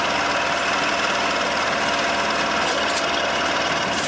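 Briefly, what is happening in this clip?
Engine and hydraulics of a rail-mounted tie-gang track machine running loud, a dense steady mechanical noise.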